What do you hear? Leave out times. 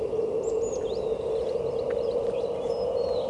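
Birds chirping, with a thin steady high tone running under them.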